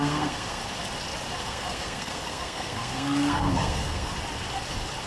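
Belted Galloway cattle mooing, two low calls: one at the start and one about halfway through, over steady rain.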